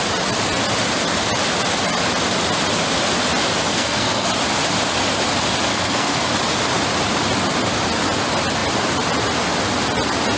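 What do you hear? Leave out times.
Mountain creek water rushing over rocks, a steady even rush.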